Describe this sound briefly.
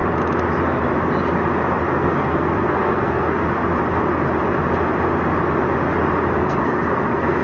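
Steady cabin drone of a Canadair CRJ700 regional jet: its rear-mounted General Electric CF34 engines hum under the rush of air past the fuselage.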